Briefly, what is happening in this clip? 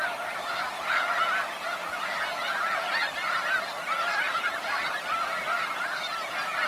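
A large flock of snow geese calling: a dense, unbroken chorus of many overlapping honks.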